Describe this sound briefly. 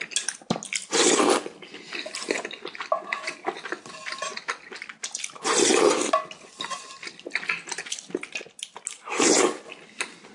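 Close-up eating sounds of pork-bone soup and radish kimchi.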